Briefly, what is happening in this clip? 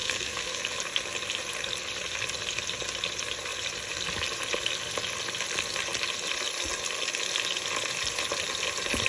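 Beef short ribs searing in hot oil in a Dutch oven: a steady sizzle with fine crackling.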